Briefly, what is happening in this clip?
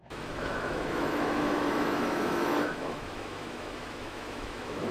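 A motor-driven polishing wheel running while the edge of a copper egg pan is pressed against it: a steady rubbing and grinding hiss over the machine's whir.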